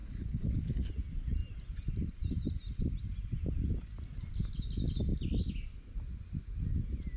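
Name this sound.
birds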